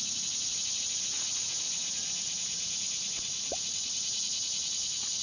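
Steady, high-pitched drone of insects. A single short rising chirp comes about three and a half seconds in.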